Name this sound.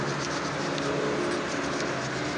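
brush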